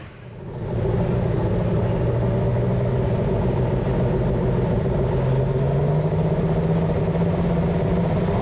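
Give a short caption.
Alcohol-burning John Deere light super stock pulling tractor engine running hard under load, its pitch climbing and wavering.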